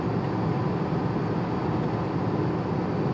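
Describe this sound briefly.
Steady cabin noise inside an airliner on approach.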